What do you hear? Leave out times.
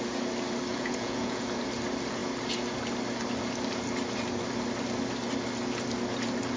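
1985 Kenmore 60 Series top-loading washer running with water flowing in the tub, over a steady electrical hum.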